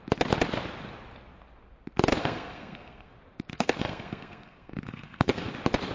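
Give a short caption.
Grand Slam GS2352GB firework barrage firing.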